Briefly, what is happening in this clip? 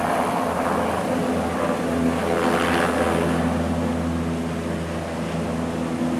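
Helicopter engine and rotor running steadily at close range as the helicopter lifts off.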